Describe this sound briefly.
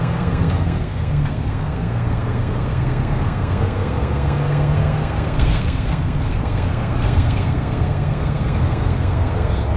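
1996 Hino Blue Ribbon city bus heard from inside.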